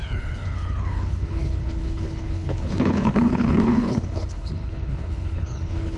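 A stray cat meows once, a long call falling in pitch. About three seconds in there is a louder, rough, noisy sound lasting about a second, over a steady low rumble.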